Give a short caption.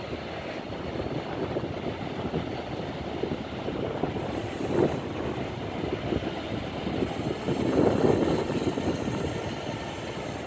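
A 42.3 m catamaran's engines running under way, with the churn of its stern wash.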